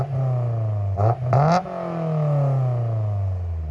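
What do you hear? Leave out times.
Honda S2000's inline-four revving in place through an Invidia Q300 dual-tip exhaust.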